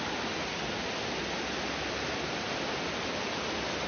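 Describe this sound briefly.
Waterfall rushing steadily, a continuous even roar of falling water.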